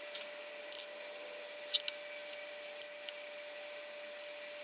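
Small irregular metallic clicks as steel bearing balls are fed one at a time into the ball track of an HGW20 linear guide carriage block with a small screwdriver. There are about seven clicks, the sharpest about two seconds in, over a faint steady hum.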